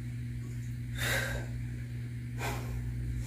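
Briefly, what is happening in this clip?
A person breathing hard with the exertion of a dumbbell lunge deadlift set.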